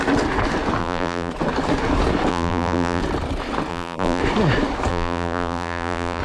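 Mountain bike riding over a rocky dirt trail: tyres crunching over gravel and the chain and bike parts rattling over the bumps, with one sharp knock a little over three and a half seconds in.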